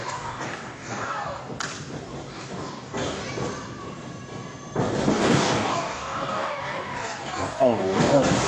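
Several dull thuds of pro wrestlers' kicks and strikes landing and bodies hitting the ring canvas, the loudest a little past halfway. Crowd voices, with children among them, shout between the hits.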